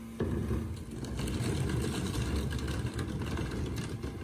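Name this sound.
garbage truck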